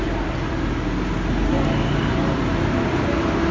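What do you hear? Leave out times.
Steady mechanical hum and low rumble.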